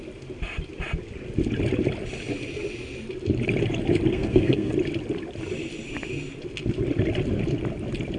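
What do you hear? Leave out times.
Scuba regulator breathing underwater.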